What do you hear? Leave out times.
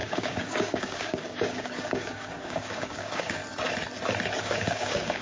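Hand whisk beating a thick mixture in a plastic mixing bowl: rapid, even clicking and scraping of the wire whisk against the bowl.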